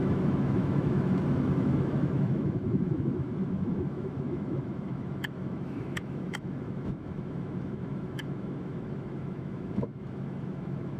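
Steady engine and tyre noise of a car driving along a road, heard from inside the cabin, growing gradually quieter. A few short sharp clicks sound around the middle, and a soft thump near the end.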